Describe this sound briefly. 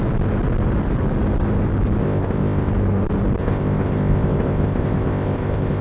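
Loud wind rushing over the microphone of a motorcycle at cruising speed, with the steady running of a 2010 Triumph Bonneville T100's 865 cc air-cooled parallel-twin engine underneath.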